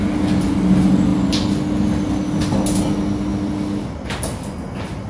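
A low, steady hum with scattered light ticks and clicks, from a wok with a little oil heating on an electric cooker. The hum cuts off about three and a half seconds in.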